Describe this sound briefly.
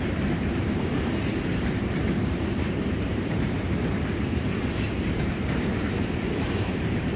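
Freight cars of a trash train rolling past close by: a steady rumble of steel wheels on rail, with a clickety-clack as the wheels cross the rail joints.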